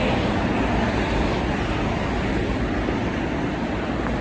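Steady city-street traffic noise: an even rush of road vehicles.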